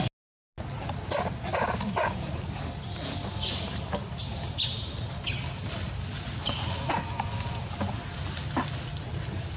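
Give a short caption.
A long-tailed macaque moving through leafy undergrowth: scattered rustles and sharp snaps of leaves and twigs over a steady high-pitched insect drone.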